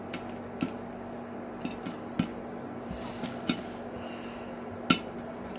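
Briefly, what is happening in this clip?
Popcorn kernels popping inside a covered stainless-steel saucepan with a glass lid.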